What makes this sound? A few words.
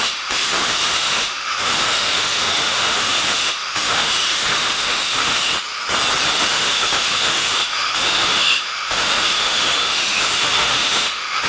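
angle grinder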